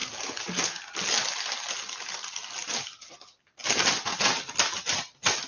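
Scraping and rustling handling noise, in two long stretches with a short break a little past three seconds in, ending in a few sharper scrapes.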